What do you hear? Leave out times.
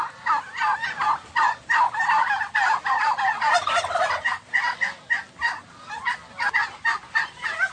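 Turkeys calling.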